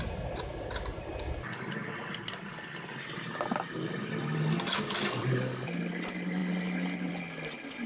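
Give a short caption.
Scattered light clicks and knocks of metal parts being handled on a homemade belt sander as a sanding belt is fitted over its rollers.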